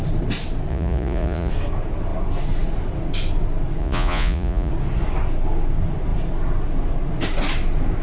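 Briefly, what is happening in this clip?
BVG A3L71 U-Bahn train running, heard from inside: a steady low rumble broken by a handful of sharp clacks.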